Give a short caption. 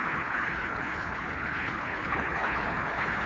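Outdoor waterside ambience.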